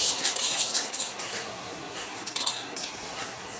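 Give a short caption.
Saffron finches chirping.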